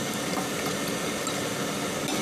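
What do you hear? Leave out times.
Aluminium foil and paper crinkling and rustling in bursts as hands unwrap and handle a foil-lined fried-chicken box.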